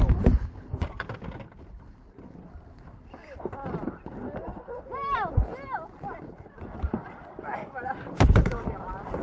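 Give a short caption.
People's voices calling out while a swimmer is pulled from the river back into an inflatable raft.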